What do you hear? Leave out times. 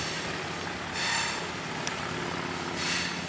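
Freight train wheels squealing against the rails as loaded coke hoppers and a caboose roll past, over a steady rumble of the cars.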